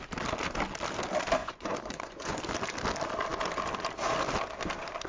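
Sun-dried boiled peanuts in their shells pouring out of a plastic bag onto a wooden tray: a dense, steady clatter of many light, dry shells tumbling and knocking against each other and the wood.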